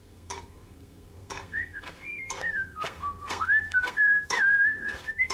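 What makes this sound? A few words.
whistling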